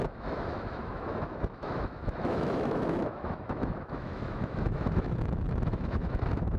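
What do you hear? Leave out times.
Airflow buffeting the camera microphone during a tandem paraglider flight: loud, gusting wind rush that swells and fades.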